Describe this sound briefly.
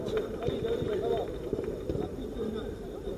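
Football players shouting and calling to each other during play, with a few sharp knocks.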